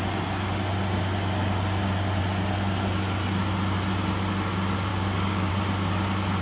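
A steady low mechanical hum with a constant pitch, under an even hiss that does not change.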